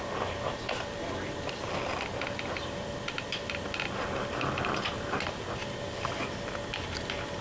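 Light, irregular clicks and ticks as a hot glue gun's trigger is squeezed to feed the glue stick while a bead is laid along a foam-board edge.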